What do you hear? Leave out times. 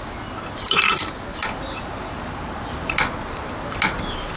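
Metal clinks and taps of engine parts and hand tools as the cylinder of a Robin EC10 two-stroke is fitted over its piston onto the aluminium crankcase and its nuts are tightened.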